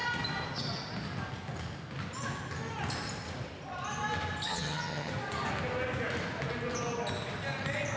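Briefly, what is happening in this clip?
Basketball dribbled and bounced on a wooden sports-hall floor during play, with players' and spectators' voices calling out throughout.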